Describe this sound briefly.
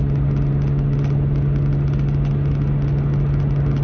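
Car travelling at a steady highway speed: a steady low drone with road and tyre noise, unchanging throughout.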